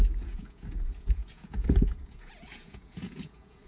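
Rumbling, rustling handling noise on a body-worn camera's microphone as the wearer's jacket shifts and a ratchet strap is handled, with one sharp thump about two seconds in. It fades to faint rustles in the last two seconds.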